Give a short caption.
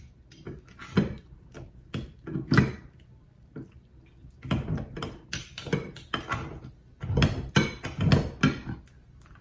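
Knife and fork cutting food on a plate: repeated short clicks and scrapes of cutlery against the plate, with small pauses between strokes.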